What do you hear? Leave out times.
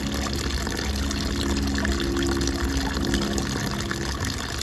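Steady running water from the turtle pond, with a faint low hum coming and going underneath.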